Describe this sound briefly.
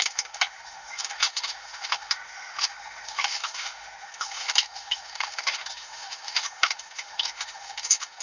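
Dishes being washed by hand: metal pots, bowls and utensils clinking and scraping against each other in splashing soapy water, with frequent sharp clinks.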